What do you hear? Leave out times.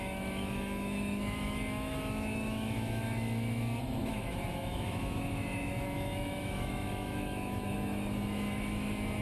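Mazda Miata race car's four-cylinder engine heard from inside the cabin, running hard at high revs, its pitch climbing through the gears.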